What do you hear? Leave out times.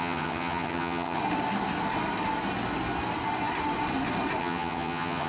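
Quarry chain saw machine for cutting marble, running steadily as its cutting chain works into the stone block, with a steady whine and a few scattered sharp ticks.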